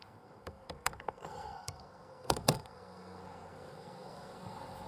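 Plastic knocks and taps as a new white Fiamma roof vent is handled and set into the hole in a motorhome roof to test the fit. Scattered light taps come first, then two loud knocks close together about two and a half seconds in, over a steady outdoor background hum.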